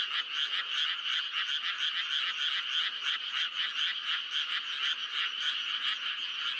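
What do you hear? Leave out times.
A dense chorus of many frogs, a spring breeding chorus, with rapid overlapping calls running on at a steady level.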